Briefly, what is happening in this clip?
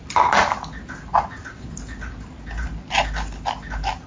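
3D-printed plastic parts of a wind-up car's gear train being handled and fitted together: scattered light clicks and knocks.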